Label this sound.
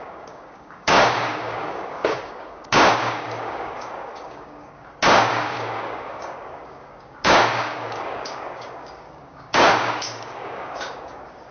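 pistol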